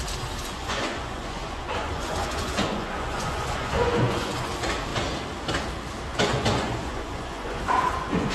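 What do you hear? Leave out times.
Metal workshop noise: a steady machinery din with frequent sharp clanks and knocks of steel being handled, a few of them briefly ringing.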